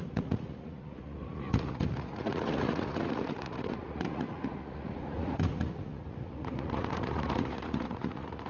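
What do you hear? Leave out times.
Large aerial fireworks display at close range: a continuous barrage of booming shell bursts with many sharp bangs and crackles layered over a steady rumble.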